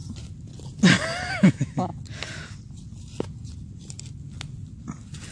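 Hens pecking and scratching in loose soil while foraging for worms, making scattered sharp clicks and short rustles. About half a second in there are two short low clucks.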